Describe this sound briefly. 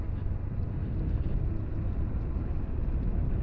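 Tires of a LiveWire S2 Del Mar electric motorcycle rolling slowly over gravel and wet leaves, crunching and rustling, over a steady low rumble; the electric motor itself adds almost no sound.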